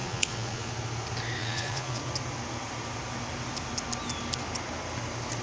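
A single sharp snip of small bonsai clippers cutting through a Chinese elm branch about half a second in, followed by scattered light clicks over a steady low hum.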